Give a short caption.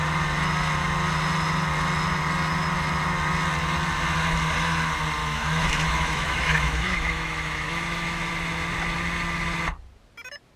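Blade 350 QX quadcopter's electric motors and propellers whirring steadily, heard close from the onboard camera. The pitch wavers briefly as it comes down onto the grass.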